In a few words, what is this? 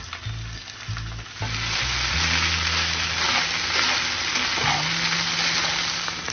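frying pan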